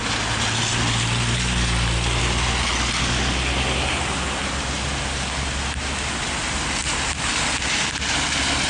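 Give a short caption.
Wind buffeting the microphone in heavy rain, with cars passing on the wet road, their tyres hissing through the water.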